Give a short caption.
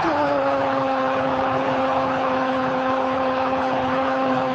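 A TV football commentator's goal call.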